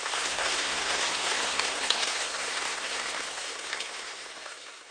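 Steady rain falling, an even hiss dotted with a few sharp drop ticks. It fades in at the start and fades out over the last second or so.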